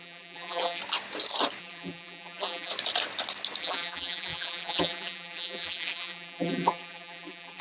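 Clear plastic shrink wrap crinkling and tearing as it is stripped off a cardboard Topps trading-card hanger box, in quick irregular crackles. It ends with a short sharp snap about seven and a half seconds in as the cardboard box is opened.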